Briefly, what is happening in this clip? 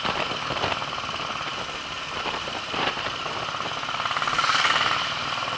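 Royal Enfield single-cylinder four-stroke motorcycle engine running while riding, a fast steady pulsing beat mixed with wind and road noise.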